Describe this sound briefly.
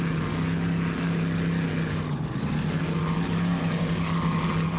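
Big Sterling Performance marine engines on a 38-foot Skater catamaran running hard with a loud, steady, deep drone. The drone is broken by several short dips.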